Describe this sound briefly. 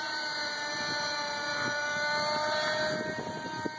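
JR Venture 30 RC helicopter's O.S. .37 two-stroke nitro engine running at a high-pitched whine with its rotor, the pitch gliding slowly up and down.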